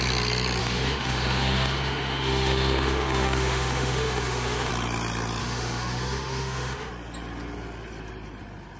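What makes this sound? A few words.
tractor engine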